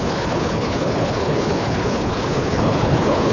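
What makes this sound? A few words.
stream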